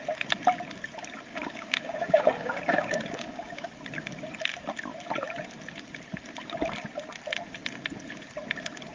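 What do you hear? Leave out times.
Water gurgling and sloshing around a camera held in the sea while snorkelling over a reef.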